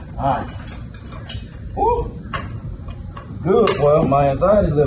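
Hand-pumped hydraulic engine hoist being worked, its metal parts giving a few sharp clicks and clinks. Near the end comes a louder, wavering voice-like sound.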